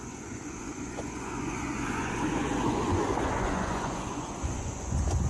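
Wind rushing over the phone's microphone. The noise swells and fades about halfway through, then heavy low buffeting gusts hit near the end.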